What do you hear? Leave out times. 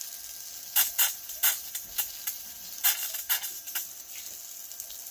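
Water spraying from a garden hose nozzle as the house plumbing's pressure is bled off with the pump off, a steady hiss broken by small groups of short sharp spurts.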